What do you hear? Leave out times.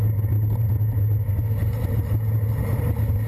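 Bicycle ride heard through a handlebar-mounted GoPro Hero 2: a loud, steady low rumble of road vibration and wind buffeting, with a few sharp knocks from bumps.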